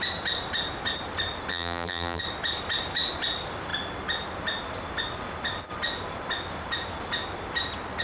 Seriema bird on early morning in the interior of Minas Gerais, Brazil.
Região Sudeste, Brasil, 24 February 2021